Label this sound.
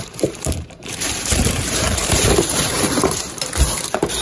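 plastic wrap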